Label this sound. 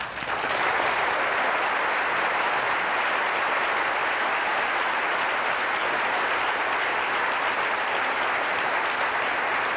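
applause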